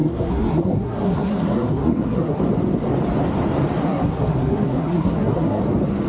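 Wind rumbling on the microphone of a camera carried on a moving bicycle, over road noise. A low steady hum comes in about one and a half seconds in and again near the end.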